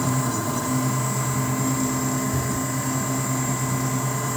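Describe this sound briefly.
UP Mini 2 3D printer running as it prints its base layer: the print head's cooling fan and stepper motors make a steady hum and whir with a thin constant high whine.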